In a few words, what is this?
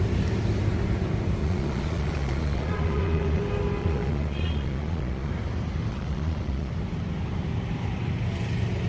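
background noise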